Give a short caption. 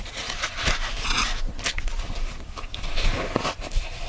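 Crunching and crackling of powdery freezer-frost ice being bitten and chewed, with spoon scrapes against a metal bowl.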